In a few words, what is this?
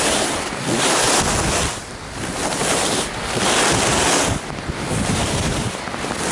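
skiing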